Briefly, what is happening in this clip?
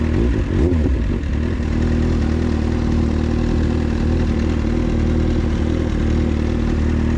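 Motorcycle engines idling steadily: a Kawasaki Z750's inline-four breathing through an SC Project aftermarket exhaust.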